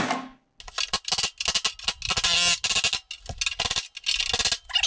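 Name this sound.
power tool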